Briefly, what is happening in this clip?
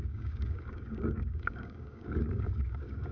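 Coastal rowing boat under way at race pace.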